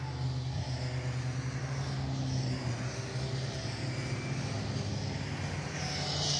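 Race cars passing one after another at racing speed, several engine notes overlapping. The loudest pass comes near the end.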